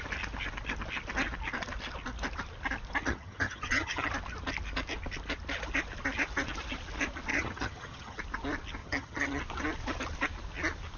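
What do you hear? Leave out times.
A flock of ducks quacking, many short calls overlapping without a break.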